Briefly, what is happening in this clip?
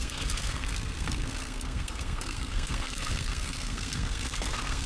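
Giant Trance full-suspension mountain bike riding down a dirt singletrack: tyres rolling over the trail with a steady low rumble, and frequent clicks and rattles from the bike over bumps.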